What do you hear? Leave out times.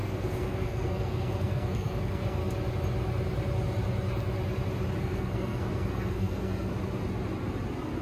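A tractor engine running steadily under load, heard from inside the cab as it drives through a harvested corn field.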